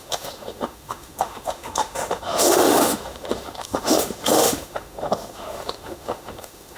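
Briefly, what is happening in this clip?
Close-miked eating sounds: a person biting and chewing roast chicken and a round fruit, irregular bites and chewing with louder bites now and then.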